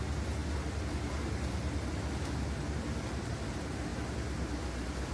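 Steady hiss of heavy monsoon rain and wind, with a low rumble underneath.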